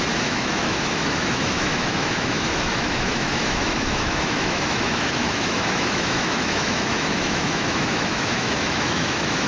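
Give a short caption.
Steady rush of whitewater in a river's rapids.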